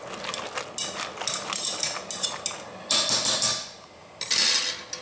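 Metal tongs stirring pasta in a stainless steel pot, clicking and scraping against the pot's sides in quick irregular strokes, followed by two louder short scraping rattles about three and four and a half seconds in.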